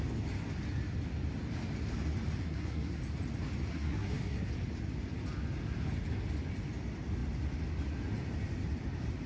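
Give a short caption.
A long freight train of covered goods wagons passes close by, its wheels rumbling and clattering steadily on the rails.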